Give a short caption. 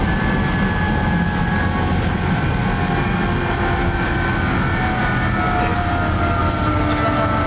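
Puma 118N tram running, heard from inside: a steady low rumble of wheels on rails.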